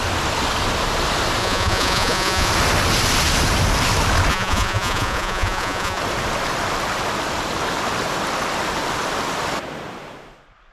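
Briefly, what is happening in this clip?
Fast water rushing over a flooded road ford and down a shallow stony river.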